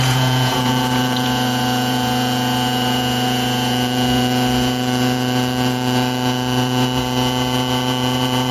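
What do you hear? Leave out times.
Electric motor of a home-built magnetic heater, spinning a neodymium magnet disc under a copper pipe coil, running with a steady electrical hum.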